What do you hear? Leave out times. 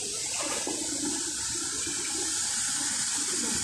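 Rain falling on a shallow pond, a steady hiss, with water sloshing and splashing as people wade through the mud and shallow water.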